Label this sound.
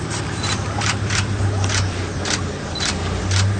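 vehicle engine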